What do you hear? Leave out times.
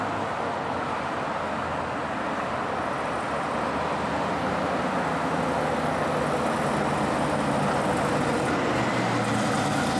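Steady road traffic noise from cars passing on a multi-lane street.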